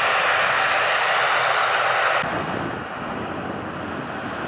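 Rolls-Royce Trent 700 turbofans of an Airbus A330-243 running at taxi power as the airliner swings onto the runway, a steady jet hiss and rumble. About halfway through, the sound drops abruptly in level and loses its top end, turning duller.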